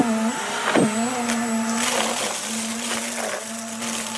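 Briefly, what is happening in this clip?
Vacuum cleaner running with a steady motor hum on a thick shag rug, pushed quickly back and forth, with repeated sharp crackles and pops as it picks up scattered debris.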